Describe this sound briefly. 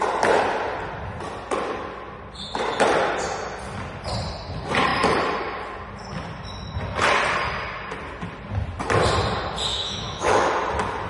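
A squash ball being struck back and forth in a rally.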